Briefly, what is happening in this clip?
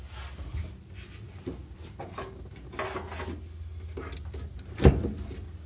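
Rustling and light knocks from working by hand in a car's footwell, test-fitting a bent wire template for a brake line.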